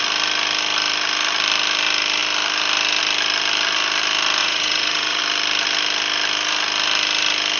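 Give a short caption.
Liney 1 miniature single-cylinder oscillating steam engine running fast and steadily, a rapid even chatter of its exhaust and moving parts.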